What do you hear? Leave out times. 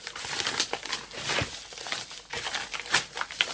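A postal envelope being torn open and handled, with its contents pulled out: irregular crinkling and rustling of paper and plastic wrapping, with short tearing sounds.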